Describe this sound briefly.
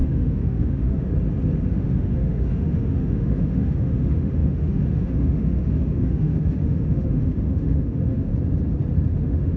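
Cabin noise of an Airbus A320-212 during its takeoff roll and lift-off: the CFM56 engines are at takeoff thrust, heard through the cabin as a steady, loud low rumble.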